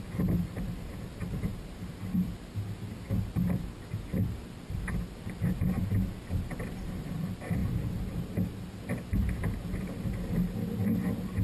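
Small waves lapping and slapping irregularly against the hull of a jet ski at rest with its engine off, with soft knocks.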